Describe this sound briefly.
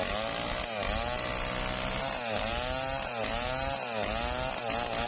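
Large Stihl two-stroke chainsaw running at high revs while cutting through a teak log.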